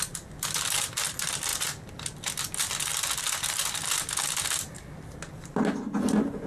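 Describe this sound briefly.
Yuxin Little Magic Pyraminx being turned quickly by hand: a fast, dense run of small plastic clicks as the layers turn, which the cuber finds very smooth.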